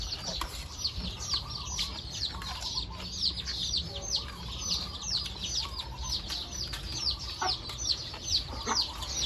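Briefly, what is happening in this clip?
Birds chirping in a constant, rapid stream of short falling high notes, with occasional clucks of chickens. Metal spoons clink on plates now and then.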